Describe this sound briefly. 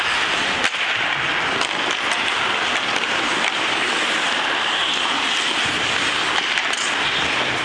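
Ice hockey rink during play: spectators' voices over the scrape of skates on the ice and the clacks of sticks and puck.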